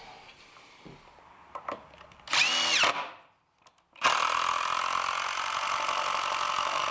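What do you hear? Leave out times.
Cordless drill-driver driving screws into a wooden box.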